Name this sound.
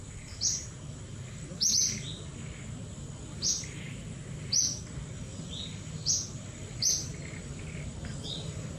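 bird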